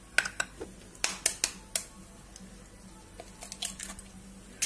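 Eggs being cracked against a glass bowl and broken open by hand: a scattering of short, sharp taps and shell cracks, loudest around one to one and a half seconds in and again near the end.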